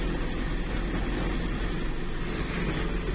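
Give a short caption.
A vehicle's engine and road rumble heard on board while cruising on a highway.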